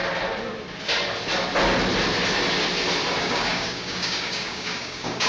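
Industrial belt conveyor running: a steady rumbling clatter with a low hum, broken by several louder knocks and bangs, the loudest about a second and two seconds in and again near the end.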